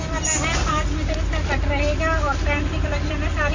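A high-pitched voice in short, pitch-bending phrases, over a steady low rumble.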